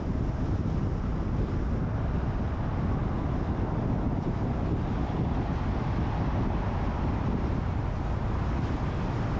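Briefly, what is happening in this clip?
Car driving at road speed: steady low road and wind noise.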